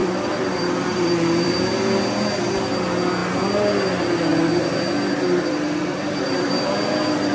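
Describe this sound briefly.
Upright vacuum cleaner running over carpet, its motor hum wavering in pitch as it is pushed about.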